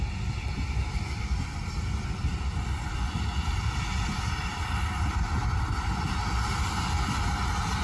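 Steam locomotive approaching with a coach: a steady hiss and rumble that grows gradually louder as it nears.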